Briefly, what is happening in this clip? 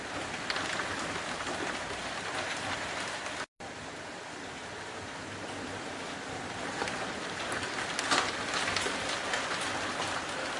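Steady downpour of rain falling on buildings, trees and a street, an even hiss with scattered sharper drop sounds.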